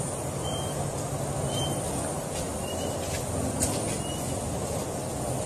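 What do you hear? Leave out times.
Garden ambience.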